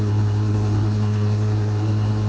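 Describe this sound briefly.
Hook-lift truck's diesel engine held at a steady raised speed to drive the hydraulic hook arm as it drags a loaded oil palm fruit bin of about seven tonnes up onto the truck bed.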